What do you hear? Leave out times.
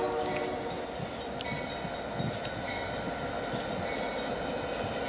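CN freight locomotive's air horn.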